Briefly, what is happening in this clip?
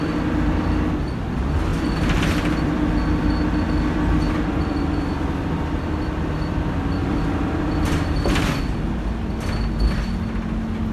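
Dennis Dart SLF single-decker bus with an Allison AT545 automatic gearbox, heard from inside the saloon while being driven hard. The engine runs steadily under load.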